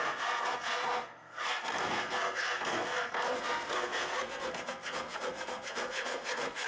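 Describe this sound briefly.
Hand-made sen scraper shaving forge scale and steel chips off a sword blade clamped in a vise: a dense scraping chatter, stroke after stroke.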